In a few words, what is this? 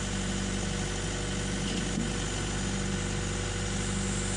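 excavator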